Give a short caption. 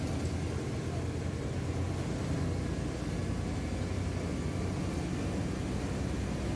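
Cabin noise inside a LiAZ-5293.60 city bus: the diesel engine drones steadily under a constant rumble.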